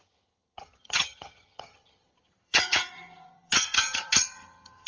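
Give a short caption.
Heckler & Koch MP5 9mm short-barreled rifle firing in short strings, each shot answered by the ringing clang of a steel target being hit.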